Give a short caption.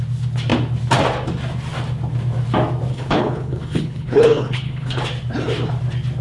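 Jeep Cherokee XJ body being shoved sideways by hand to center the front axle with the track bar removed: irregular knocks and creaks as the body rocks on its suspension, with a few short vocal sounds, over a steady low hum.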